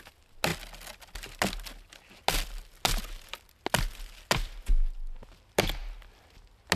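Hatchet chopping into a snow-covered fallen log: about ten sharp strikes at an uneven pace, one or two a second, the loudest about five seconds in.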